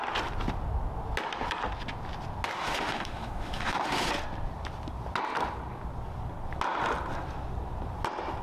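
An axe chopping into a weathered wooden pallet: sharp whacks about every second and a half, with wood cracking as the slats split.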